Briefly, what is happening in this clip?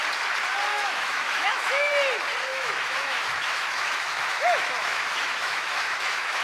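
Audience applauding steadily.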